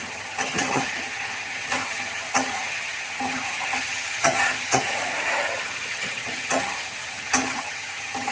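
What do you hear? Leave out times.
Boiled whole moong dal frying in a steel kadai of onion-tomato masala: a steady sizzle, with a steel spatula scraping and knocking against the pan as it is stirred.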